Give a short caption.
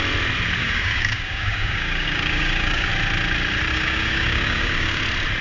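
Racing go-kart's motor rising in pitch as it accelerates and falling away into the corners, several times over, with a steady rush of noise on the onboard microphone.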